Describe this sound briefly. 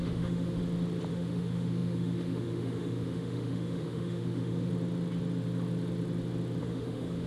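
A steady low machine hum made of several steady pitched tones.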